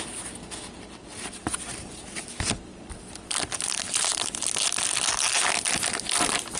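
A foil trading-card pack wrapper being torn open and crinkled by gloved hands. The dense crinkling starts about three and a half seconds in and runs until just before the end, after a few soft clicks of cards being handled.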